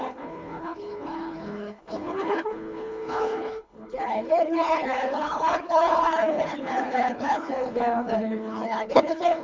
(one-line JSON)
{"title": "Оймяконский у., Респ. Саха (Якутия), Россия - Babushki v Oymyakone", "date": "2014-04-10 16:04:00", "description": "Spring in Yakutiya. Just -15C/-20C. Some grandmoms travelling by UAZ-452 from Tomtor village to next village Oymyakon – one of the coldest villages in the world. On the way, they sang songs. When we arrived they met their friends – they still sang songs. It was spring holyday.", "latitude": "63.46", "longitude": "142.79", "altitude": "690", "timezone": "GMT+1"}